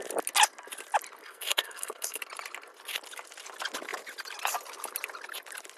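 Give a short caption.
Close-up eating sounds of spicy instant ramen.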